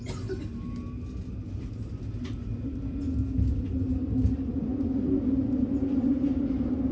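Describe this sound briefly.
Paris Métro line 9 steel-wheeled train running, heard from inside the carriage: a steady rumble with a strong hum.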